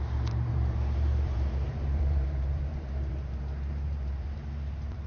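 2009 Dodge Ram pickup's V8 engine idling with a steady low rumble.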